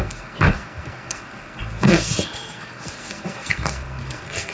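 A cardboard box being handled and set down on a desk: a knock about half a second in, then a louder knock about two seconds in with a brief brushing hiss, and a few lighter taps.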